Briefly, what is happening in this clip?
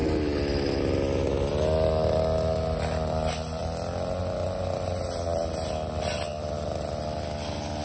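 Mitsubishi TL23 23cc two-stroke brushcutter running at light throttle while cutting reeds and grass.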